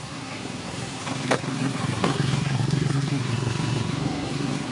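Low engine drone of a vehicle passing at a distance, swelling from about a second in and easing off near the end, with a couple of faint clicks over it.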